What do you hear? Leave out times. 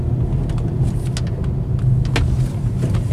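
Car cabin noise while driving: a steady low hum of engine and road.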